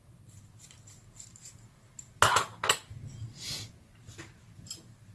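Small hard parts being handled: faint ticks from the hex driver and screws, then two sharp clacks about two and two and a half seconds in as the RC car's rear pod is set down on the hard board, followed by a brief scrape and a few light ticks.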